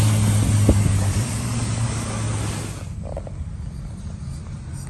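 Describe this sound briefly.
An Enoden (Enoshima Electric Railway) train running past close by.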